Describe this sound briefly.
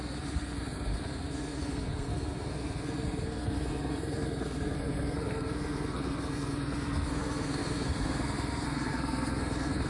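BMW R1100GS boxer twin running at low revs as the motorcycle creeps through slow-speed manoeuvres, steady throughout.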